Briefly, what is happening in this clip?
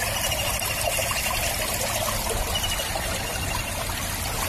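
Water trickling steadily at the pond's edge.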